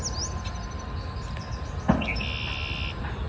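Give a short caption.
A 3-iron striking a golf ball off the tee.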